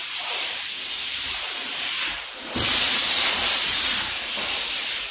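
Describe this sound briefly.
Drywall joint compound being hand-sanded with a round sanding pad, a continuous rough rubbing that swells and fades with the strokes across the wall, with a few brief pauses. It is the light final pass that knocks down anything sticking out of the dried mud before paint.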